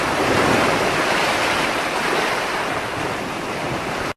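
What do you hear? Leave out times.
Ocean surf washing onto a sandy beach, from a mixed-in beach ambience recording.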